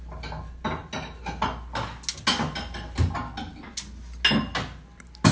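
Crockery and kitchen utensils clattering, a quick run of clinks and knocks as a small cup is fetched, the loudest knock near the end. A low steady hum runs underneath.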